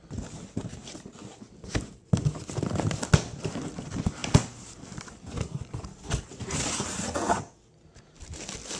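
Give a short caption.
Cardboard shipping box being opened and handled: scraping, knocks and clicks of the cardboard, with crinkling of packing material.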